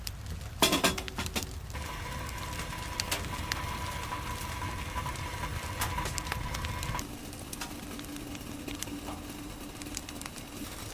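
Wood stove fire crackling, with a sharp metal clink about half a second in, like a steel kettle being set on the stove's top plate. Steady sizzling and a thin steady tone follow; the tone drops lower about seven seconds in.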